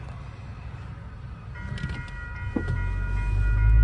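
A train passing a railroad crossing, its low rumble swelling louder over the last second or so. A set of steady high tones comes in about two seconds in.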